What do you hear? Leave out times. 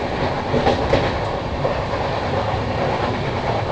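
Indian Railways passenger coach running at speed, heard from inside near the door vestibule: a steady rumble and rattle of the carriage and wheels on the track.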